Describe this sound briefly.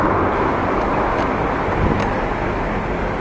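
Street traffic heard from a moving bicycle.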